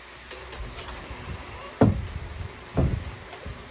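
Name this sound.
thump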